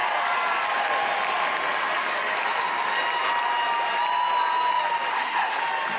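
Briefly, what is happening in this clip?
Concert audience applauding and cheering.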